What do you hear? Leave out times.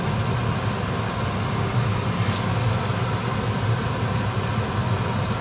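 Plantain slices frying in shallow oil in a nonstick pan: a steady sizzle over a low hum.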